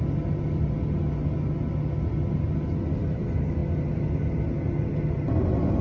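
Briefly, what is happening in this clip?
Jet airliner engines heard from inside the cabin while taxiing: a steady low rumble.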